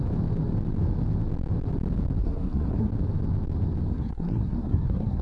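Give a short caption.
Steady low rumble of road and engine noise heard inside the cabin of a passenger van driving along a highway.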